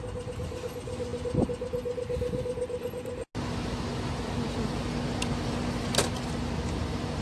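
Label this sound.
motor vehicle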